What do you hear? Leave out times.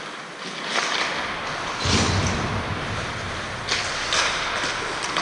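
Ice hockey play heard from the net: skate blades scraping the ice and short sharp scrapes or stick clacks.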